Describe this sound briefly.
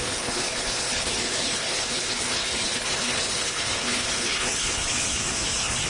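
Bandsaw running and cutting through a thick wooden block, a loud steady hiss of the blade in the wood over the low hum of the machine.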